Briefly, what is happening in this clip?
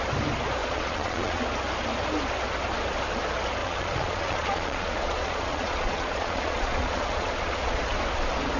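Steady rushing noise of a column of muddy floodwater gushing down into a flooded gully.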